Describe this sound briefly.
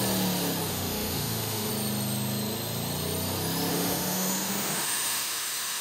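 Twin-turbocharged 406-cubic-inch LS V8 running hard on an engine dyno, its note wavering up and down over a high turbo whistle.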